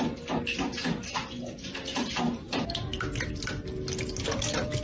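Cats pawing at water in bowls, making repeated small splashes and sloshes, several a second and irregular.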